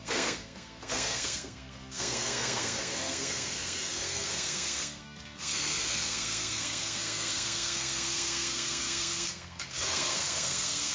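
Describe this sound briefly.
Cordless electric ratchet running as it backs out the driveshaft bolts. It starts with a few short bursts.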